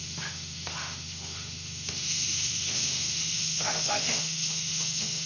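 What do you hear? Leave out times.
Freshly added sliced onions sizzling in hot oil in a steel kadai while a wooden spoon stirs them, with short scrapes of the spoon.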